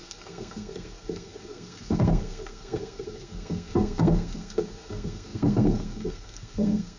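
Wooden spatula stirring sliced onions and whole spices frying in ghee in an aluminium pot, scraping and knocking against the pot several times over a low sizzle.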